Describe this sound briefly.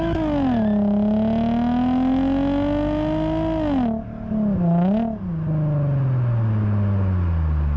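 Lexus IS350's 3.5-litre V6 exhaust through an HKS Hi Power catback and Invidia midpipe, heard right at the tailpipe on the move. The note climbs in pitch under two pulls.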